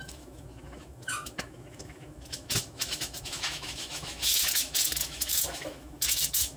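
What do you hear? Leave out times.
Aluminium foil crinkling and rustling in short bursts, with light taps, as slices of squash are set down on a foil-lined sheet.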